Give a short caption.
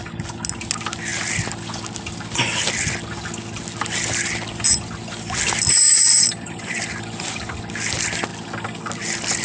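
A small fishing boat's engine running steadily at idle, a low hum, with several short bursts of hissing noise over it.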